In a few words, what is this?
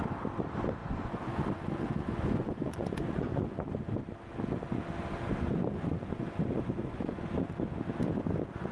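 jet airliner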